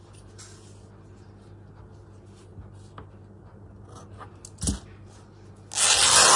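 Scissors and cotton fabric being handled while trimming: a sharp click about five seconds in, then a louder noisy rustle of cloth lasting just under a second near the end.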